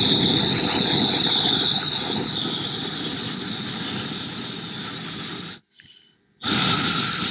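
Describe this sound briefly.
Propane roofing torch burning with a steady rushing hiss as it heats torch-down modified bitumen membrane.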